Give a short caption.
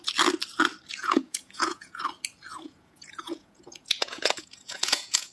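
Thin, brittle ice being bitten off and crunched between the teeth, with sharp crackling snaps.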